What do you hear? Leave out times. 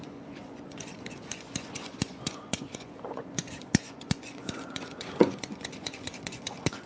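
Kitchen prep clatter: many quick, irregular clicks and taps of utensils, knife and dishes on a counter, coming in bunches.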